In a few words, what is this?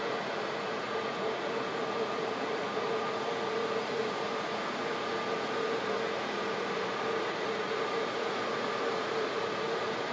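jet engine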